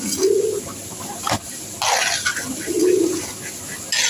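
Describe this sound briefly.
A metal spatula stirring a thick rice and fish-head curry in a pot.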